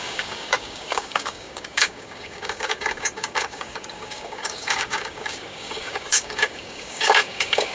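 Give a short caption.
Wooden strips knocking and clacking against each other, with the metal and plastic parts of bar clamps clicking, as the strips are set up and clamped for a glue-up. The knocks come singly and in quick runs, irregularly.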